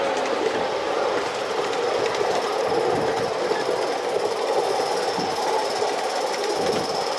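Ride-on miniature railway train rolling along its narrow track: a steady rattle of small wheels on the rails, with a thin high whine joining about two seconds in.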